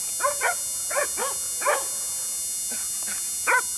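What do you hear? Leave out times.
Dobermans barking over and over, short sharp barks coming in irregular runs with brief pauses between.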